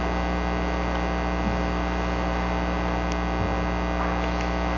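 Steady electrical mains hum in the audio feed, with a few faint ticks.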